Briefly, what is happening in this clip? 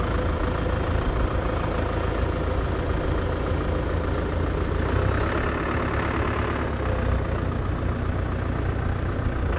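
Tractor diesel engine running steadily, with a few brief spells of louder noise on top.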